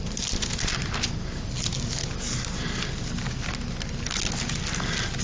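Soft paper rustles as Bible pages are turned to look up a passage, a handful of short rustles over a low steady room hum.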